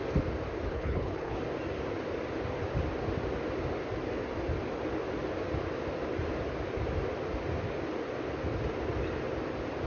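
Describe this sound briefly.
Steady rumbling noise with hiss above it, even and unbroken, like wind on a microphone.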